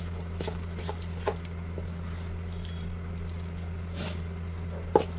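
Steel spoon scraping and clicking against a steel bowl while beating a coarse, moist chana dal paste, with one sharper clink about four and a half seconds in. A steady low hum runs underneath.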